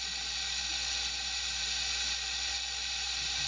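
Hot water running steadily from a sink tap, a loud even rushing hiss.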